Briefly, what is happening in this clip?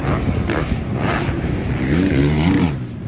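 Dirt bikes riding a supercross track, their engines revving up and down with the throttle, the pitch rising and falling again and again. At times two bikes can be heard together.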